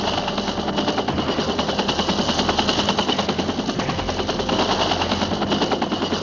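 Rapid, continuous gunfire from a helicopter gunship, in a fast even rhythm, over the steady noise of the helicopter's rotor and engine.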